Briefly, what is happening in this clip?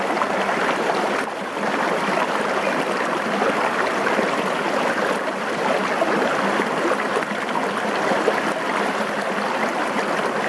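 Small shallow stream running over rocks and stones, a steady rushing and rippling of water close by.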